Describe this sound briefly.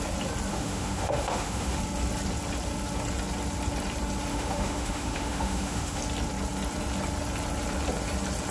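Breaded pork chops deep-frying in hot oil in an electric deep fryer: a steady bubbling sizzle.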